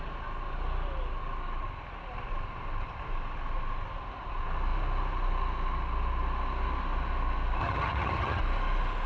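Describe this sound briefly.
Motorcycle riding in city traffic.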